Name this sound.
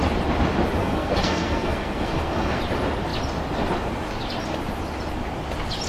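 train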